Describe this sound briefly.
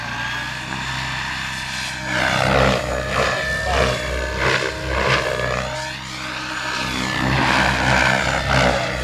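SAB Goblin Kraken 700, an electric 700-size radio-controlled helicopter, in flight. The whine of its rotor and motor rises and falls in pitch again and again as it manoeuvres.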